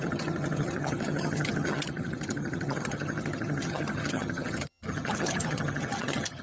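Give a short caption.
Boat engine running steadily, with sharp clicks and knocks as the hooked longline is hauled over the wooden side of the boat.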